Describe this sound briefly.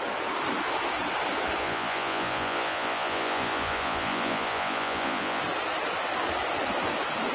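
Artificial waterfall cascading over man-made rock into a pond.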